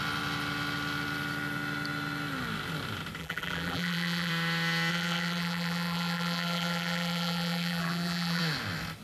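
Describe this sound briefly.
Stepper motors of a homemade XY table whining as they drive the axes through several moves.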